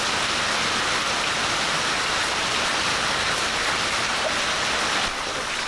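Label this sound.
sizzling food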